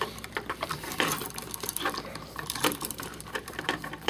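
Pliers twisting two bare copper ground wires together: a run of small, irregular clicks and scrapes of metal on metal.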